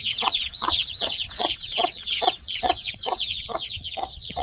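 Chicks peeping nonstop in high, falling chirps while a broody hen clucks steadily, a little more than two low clucks a second, the call a mother hen uses to keep her brood following her.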